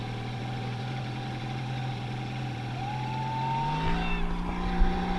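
EBKO Cimarron ski boat's engine running at a steady speed, then picking up about four seconds in as the boat speeds up, its note stepping higher. Water and wind noise grows louder with it.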